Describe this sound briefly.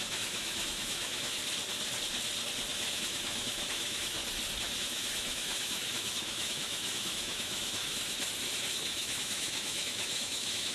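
Durango & Silverton K-28 steam locomotive No. 476 running with a loud, steady hiss of steam.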